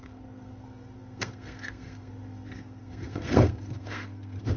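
Modem circuit board being handled and shifted on a workbench: a sharp click about one and a half seconds in, then louder rubbing and knocks near the end, over a low steady hum.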